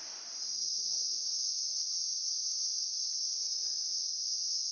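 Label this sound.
insects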